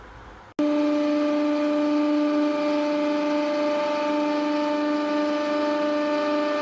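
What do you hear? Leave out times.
Rubber ball squeezed flat by a hydraulic press, air forced out of it in a loud, steady, horn-like honk.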